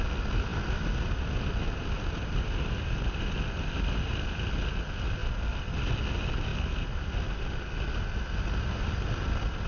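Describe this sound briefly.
Wind buffeting a helmet-mounted GoPro's microphone on a moving motorcycle, a steady rumble with the Kawasaki Ninja 500R's parallel-twin engine running underneath.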